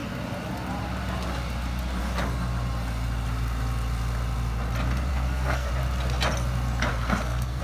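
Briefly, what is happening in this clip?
John Deere 135C excavator's diesel engine running under hydraulic load while it shoves and piles brush.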